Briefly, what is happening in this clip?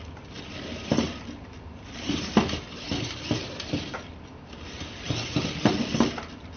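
Small electric drive motor and 3D-printed gears of a 1/24-scale RC car whirring in several short bursts as the car drives in short spurts on a hard tabletop. Light plastic clicks and clatter come from the tyres and chassis knocking on the surface and on a small block that it climbs over.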